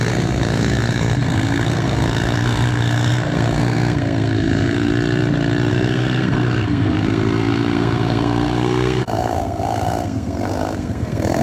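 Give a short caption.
Small single-cylinder pit bike engine running at speed and revving, its pitch rising and falling with the throttle.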